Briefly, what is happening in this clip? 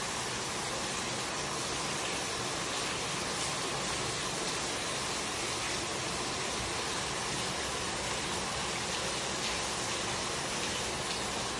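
Steady rush of heavy rain pouring in through a broken ceiling and splashing into water standing on the floor.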